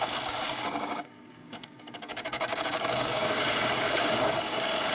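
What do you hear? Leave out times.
Detail gouge cutting a small wooden top blank spinning on a wood lathe: a loud scraping cut with a fast, even flutter.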